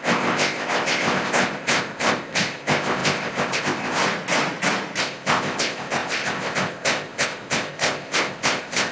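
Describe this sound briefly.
A group of drummers beating galvanized metal trash cans with drumsticks in a fast, dense rhythm of strikes.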